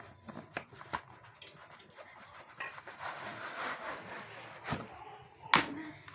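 Cardboard product boxes handled and shifted on a wooden table: scattered light taps and knocks, a stretch of rustling in the middle, and a sharper knock about five and a half seconds in.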